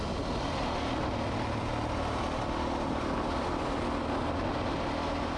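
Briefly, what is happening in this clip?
Motorcycle engine running steadily on the move, its hum held at a fairly even pitch over a steady rushing noise.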